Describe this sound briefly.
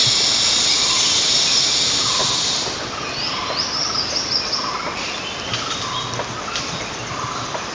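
Forest ambience.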